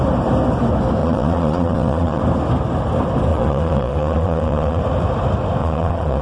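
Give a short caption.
Alco RSD-39 diesel locomotive passing close by with its engine running over a steady rumble of wheels on rail.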